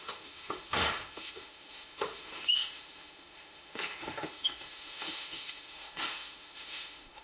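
A plastic spice shaker being shaken and tapped over a plate as chili powder is sprinkled on: scattered knocks and soft shaking sounds, with one sharp click near the end.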